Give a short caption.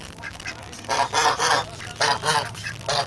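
A flock of domestic geese honking over and over, with ducks calling among them.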